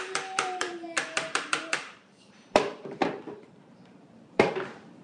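A toddler holds a sung note for about two seconds while rapidly hitting the strings of a small toy guitar. Then come a few single, louder hits on the toy guitar with short quiet gaps between them.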